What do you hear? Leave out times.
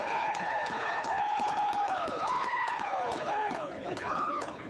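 Off-road buggy's engine revving hard on a steep rock climb, its pitch swinging up and down.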